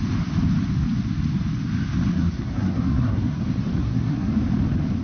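Strong wind buffeting the microphone: a loud, low, fluttering rumble with no letup.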